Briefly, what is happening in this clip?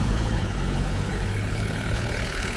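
City street traffic: a motor vehicle passing close by.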